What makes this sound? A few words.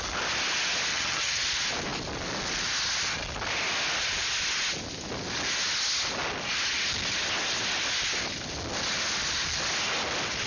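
wind noise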